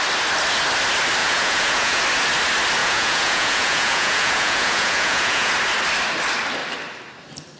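An audience applauding steadily, dying away about seven seconds in.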